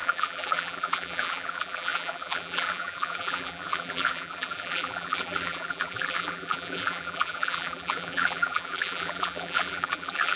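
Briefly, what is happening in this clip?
Sprint kayak paddled at racing pace: the paddle blades splash in and out of the water in a steady rhythm over a constant rush of water along the hull.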